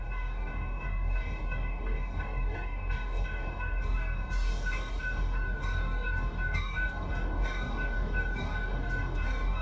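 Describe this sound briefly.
Railroad grade-crossing warning bells ringing in a steady repeating pattern, the crossing signals activated by an approaching train.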